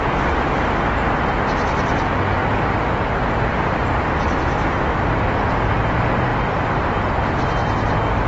City sounds recorded from a recently rebuilt bridge. Recorded with Zoom H2n.
Gdańsk, Poland, 20 September, 11:16